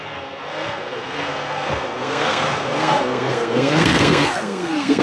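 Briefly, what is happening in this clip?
Twin-turbo 26B four-rotor rotary engine of a Mazda MX-5 Miata ND drift car revving hard, its pitch swinging up and down again and again as the car drifts, with tyres squealing.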